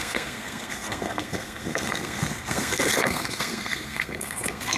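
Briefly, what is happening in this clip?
A person moving about: scattered light footsteps, small clicks and knocks, and rustling.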